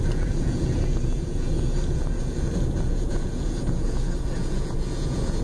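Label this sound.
car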